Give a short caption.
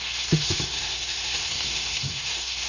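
Bacon sizzling in its own grease in a frying pan as raw shrimp are tipped in and stirred with a spoon.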